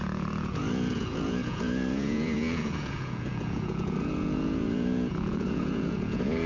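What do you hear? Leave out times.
Yamaha WR450F dirt bike's single-cylinder four-stroke engine revving up and down over and over as it works through tight trail switchbacks.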